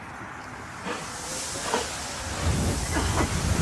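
A dense white vapour cloud pouring out with a hiss that builds from about a second in. About two and a half seconds in, a loud low rumble joins it and keeps growing.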